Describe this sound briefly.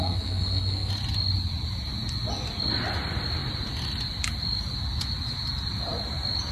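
Crickets singing in a steady, high-pitched, unbroken trill, with a low rumble underneath.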